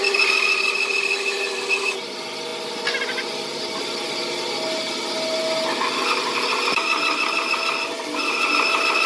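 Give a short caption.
Band saw cutting lengthwise through a thick bark-edged wood slab: a steady whine of several tones that rises and falls in level as the wood is fed, dipping briefly a few times.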